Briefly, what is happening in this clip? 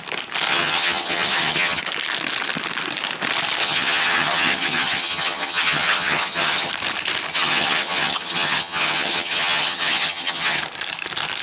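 A cardboard cereal box being handled and its flaps opened, with scattered crackles.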